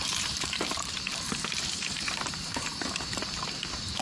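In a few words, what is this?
rain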